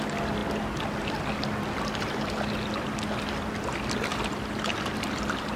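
River water lapping and splashing against the bank in small irregular slaps over a steady wash, with a steady low hum underneath.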